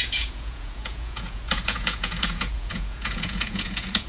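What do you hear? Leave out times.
Micropet robot toy's small motor and gears running, a faint rapid clicking over a low pulsing hum as the toy turns itself around.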